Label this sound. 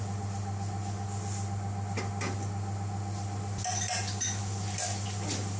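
pots and pans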